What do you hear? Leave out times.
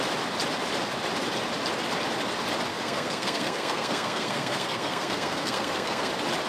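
Steady rain falling, a constant even hiss with no change throughout.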